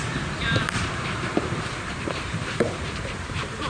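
Soft tennis rackets striking the rubber ball in a rally: three sharp hits, one at the start, one about a second in and one near three seconds in.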